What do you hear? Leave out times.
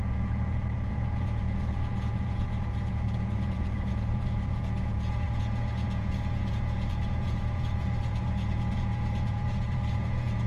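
Case 4240 Pro tractor engine running steadily under load while pulling a round baler, heard inside the cab.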